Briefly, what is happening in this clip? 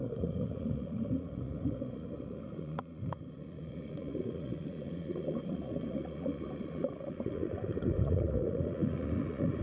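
Muffled underwater bubbling and crackling: air streaming out of open diving helmets, heard underwater.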